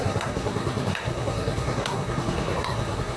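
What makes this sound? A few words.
hatchet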